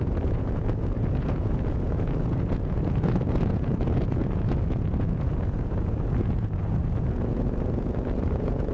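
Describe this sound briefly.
A vehicle driving, heard from on board: a steady, heavy rush of wind and road noise over the microphone, with engine tones rising out of it at times.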